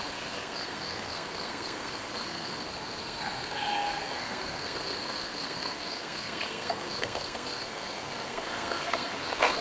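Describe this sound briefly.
Steady, fast-pulsing high insect chirr, with a distant wild junglefowl crowing now and then.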